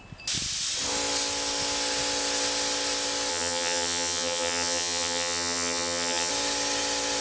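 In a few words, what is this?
spray gun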